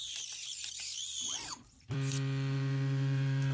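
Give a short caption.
DIY pick-and-place machine running through its pick-and-place cycles.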